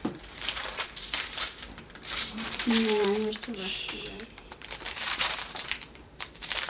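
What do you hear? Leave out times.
Strips of small clear plastic packets of diamond-painting drills crinkling and rustling as they are handled, in a dense irregular crackle.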